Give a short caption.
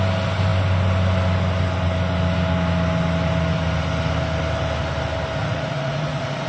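John Deere S780 combine harvester running at work: a steady low diesel drone under a constant mechanical whine.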